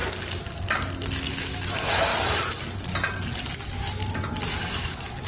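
Kitchen knife cutting and scraping through food over a steel bowl, a series of irregular crunching strokes.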